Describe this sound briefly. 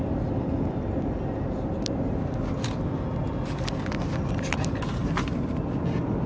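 Steady engine and road noise heard from inside a vehicle's cab while driving on a paved highway.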